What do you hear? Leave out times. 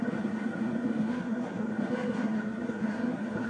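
Steady hum of a 115-series electric train's onboard equipment while it stands at a station, with several steady tones.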